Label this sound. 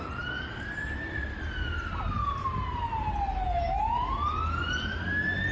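siren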